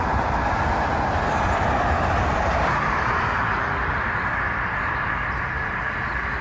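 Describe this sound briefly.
Road traffic passing on a multi-lane road.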